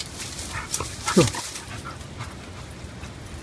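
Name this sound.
dog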